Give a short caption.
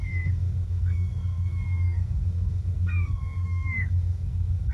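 Seagulls calling.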